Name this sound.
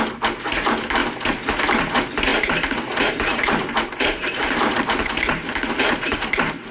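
scuffling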